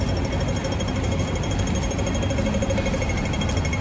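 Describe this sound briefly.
Steady city street noise, mostly a low rumble of traffic, with no clear single event.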